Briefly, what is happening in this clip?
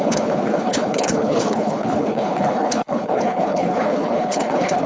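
Paris Métro line 13 train running through a tunnel: a steady rolling rumble with many sharp clicks of the wheels over the rails, and a motor whine that rises slowly.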